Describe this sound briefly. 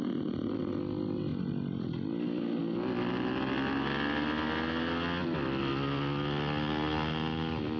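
Bajaj Pulsar NS200's single-cylinder engine through an aftermarket slip-on exhaust, heard from the rider's seat while riding.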